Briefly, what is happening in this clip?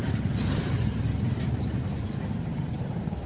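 Motorcycle loader rickshaw's engine idling with a steady low rumble.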